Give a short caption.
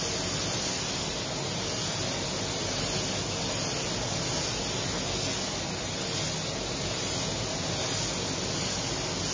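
Air spray gun, an Iwata Supernova LS-400 at 1.8 bar with its controls fully open, hissing steadily as it sprays base coat, over the steady hum of the spray booth's fans.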